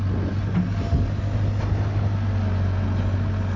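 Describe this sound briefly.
Kobelco SK60-1 crawler excavator's diesel engine running steadily under load while the machine moves, with a whine that comes and goes and scattered knocks.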